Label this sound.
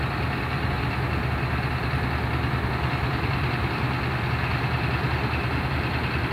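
locomotive engine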